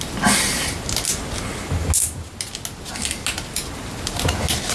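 Stiff card of a Foldscope sample stage being folded and tucked by hand: scattered light clicks and rustles, with one sharp snap about two seconds in.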